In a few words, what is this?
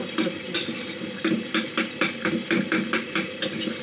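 pot stirring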